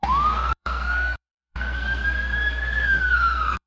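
Police car siren wailing, its pitch climbing slowly and then falling away, broken by several abrupt silent gaps where the sound cuts out completely.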